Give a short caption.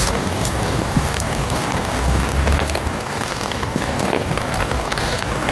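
Steady rain falling as an even hiss, with many sharp, irregular ticks of drops striking close to the microphone.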